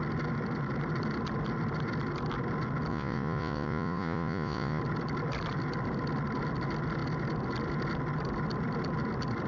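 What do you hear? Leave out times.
Boat engine running steadily at a constant speed, its pitch unchanging throughout.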